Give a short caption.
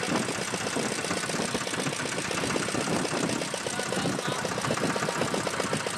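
Fishing boat's engine running steadily with a rapid, even beat.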